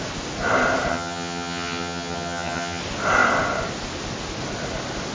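Slow breathing of a man lying under hypnosis: three faint breaths about two and a half seconds apart.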